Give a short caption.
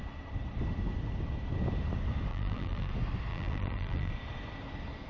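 Heavy harvest machinery running with a dense low rumble.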